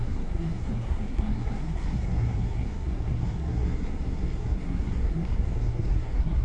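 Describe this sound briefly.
Steady low rumble of a ship's deck.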